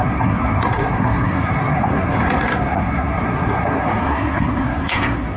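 Scattered light clicks and taps, with a sharper click about four and a half seconds in, from hands working the test cock and test-pump fittings of an air-tube differential heat detector, as it is reset after its operation test. A faint steady hum runs underneath.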